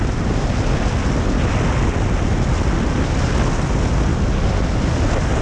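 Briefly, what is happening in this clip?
Ride noise of a Suzuki V-Strom motorcycle at road speed, mostly a steady, loud wind roar on the action camera's microphone.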